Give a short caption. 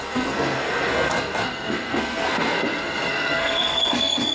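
Seibu 2000 series electric train pulling away.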